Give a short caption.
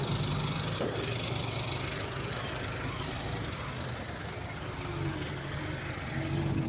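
Heavy diesel engine of a construction machine running steadily.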